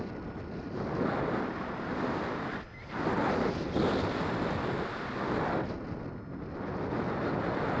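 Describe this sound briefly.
Wind noise from the airflow of a paraglider in flight buffeting the camera's microphone: a loud, steady rush that surges and eases off briefly several times.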